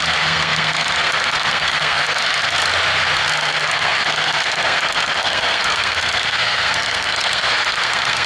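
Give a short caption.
Plastic HO scale freight cars' wheels rolling and clicking along sectional model track in a steady, loud rush, with a low hum coming and going.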